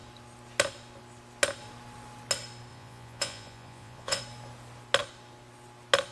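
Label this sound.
kinetic sculpture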